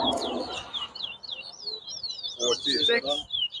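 Caged towa-towa finches singing in competition, a continuous run of quick whistled notes that slide up and down. Voices murmur underneath in the first second, and a voice speaks briefly near the end.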